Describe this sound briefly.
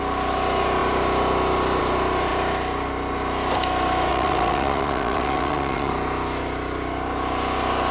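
Gas engine of an EastonMade hydraulic wood splitter running steadily at working speed.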